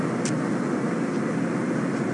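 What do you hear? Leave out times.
Old film soundtrack of a street scene: steady outdoor traffic noise and hiss with a low hum.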